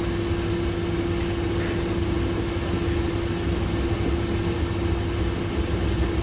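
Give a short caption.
Dishwasher running: a steady motor hum with one held tone over a low rumble and a light hiss.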